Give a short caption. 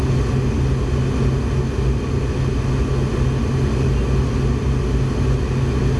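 Steady cabin noise of an aircraft in flight: a loud, even, low drone of engines and airflow that does not change.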